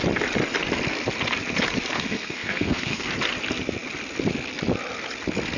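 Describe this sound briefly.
Mountain bike riding down a dirt forest trail: tyres rolling over soil and roots, with the bike rattling and clicking continually over the bumps.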